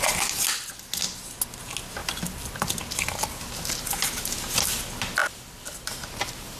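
Hands handling a plastic Play-Doh tub and pulling modeling dough out of it: scattered sharp clicks and taps of plastic, loudest in a cluster about half a second in and again about four and a half seconds in.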